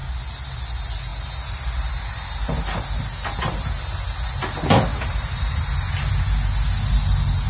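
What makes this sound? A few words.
insects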